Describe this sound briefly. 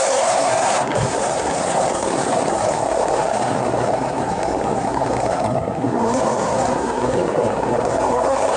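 2001 Corvette Z06's LS6 V8 at wide-open throttle through long-tube headers, test pipes in place of the catalytic converters, an off-road X-pipe and a titanium axle-back.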